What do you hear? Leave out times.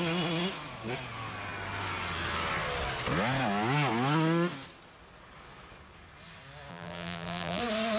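Small dirt bike engines revving up and down as youth riders pass on a trail, about five passes in turn, each a burst of quickly rising and falling revs as the throttle is worked.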